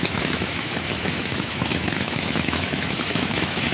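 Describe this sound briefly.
Steady rain falling, an even hiss with many single drops ticking through it.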